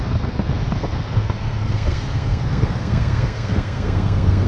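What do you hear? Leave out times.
Motorboat running at speed: wind buffeting the microphone and water rushing and splashing off the hull, over the steady low drone of its engine.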